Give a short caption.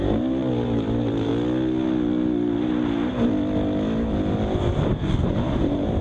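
Drone motors and propellers whining, their pitch rising and falling with the throttle. A steady high tone runs under them.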